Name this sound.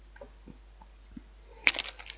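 crisp crunching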